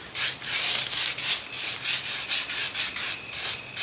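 A bristle brush scrubbing a watery PVA glue wash back and forth over a pencil-drawn board, in quick strokes about two to three a second. The wash is sealing the pencil drawing before oil painting.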